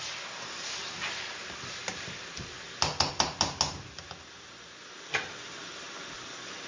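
Chicken pieces simmering in their own juice in a nonstick skillet, a steady low sizzle, while a spatula stirs and scrapes the pan. About three seconds in comes a quick run of about six scrapes and taps, and a little after five seconds a single sharp knock.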